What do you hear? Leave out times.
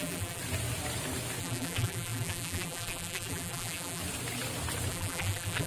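Water pattering and splashing steadily in a swimming pool, with many small drips and splashes scattered through.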